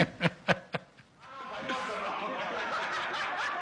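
A man laughing in a few short bursts, followed about one and a half seconds in by a room of people laughing together steadily.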